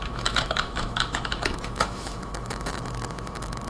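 Computer keyboard typing: a quick run of keystrokes for about two seconds, entering a password, then only a few scattered clicks.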